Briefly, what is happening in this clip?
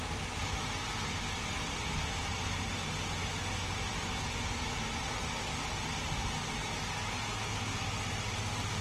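Large vertical band sawmill running steadily as it rips a huge mahogany log lengthwise into boards: a continuous loud machine noise.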